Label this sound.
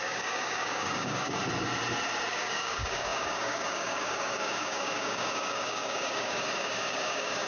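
hair dryer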